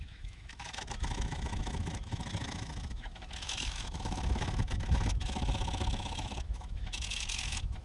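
Scraping and rustling of heavy insulated cables being handled and pushed against the underside of a trailer frame, louder in stretches around the middle and near the end, over a steady low rumble.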